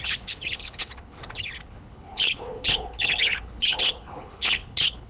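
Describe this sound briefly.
Caged budgerigars chirping and chattering in short, sharp calls.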